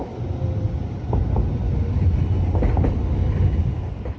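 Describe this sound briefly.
Street trams running along street track: a low rumble with a series of knocks as the wheels cross rail joints and points, and a few brief whines.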